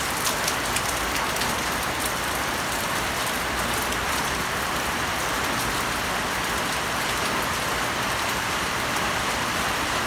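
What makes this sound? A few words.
rain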